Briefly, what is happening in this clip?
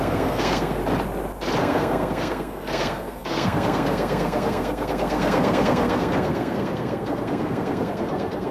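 Heavy, sustained automatic gunfire: machine guns firing rapid, continuous bursts.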